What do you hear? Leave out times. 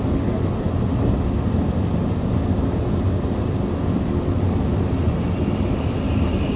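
Running noise heard from inside a Shinano Railway Kita-Shinano Line local electric train as it pulls through the station: a steady low rumble of wheels and running gear.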